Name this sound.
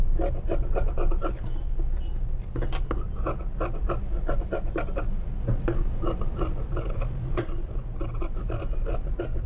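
sewing machine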